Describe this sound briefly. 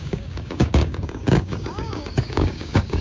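Fireworks display: a dense, rapid barrage of bursting aerial shells, bang after bang.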